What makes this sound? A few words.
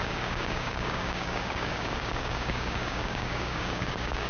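ambient noise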